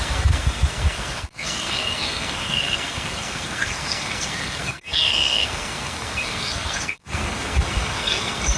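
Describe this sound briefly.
Small birds chirping and calling in short, repeated notes and brief trills.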